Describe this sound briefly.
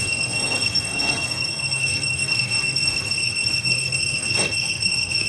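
Steady high-pitched whine of insects droning in the surrounding forest, one unbroken tone with a few faint clicks and rustles over it.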